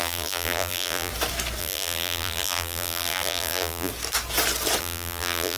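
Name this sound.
slime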